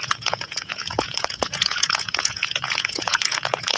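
Irregular sharp clicks and taps, several a second, over a faint steady hiss.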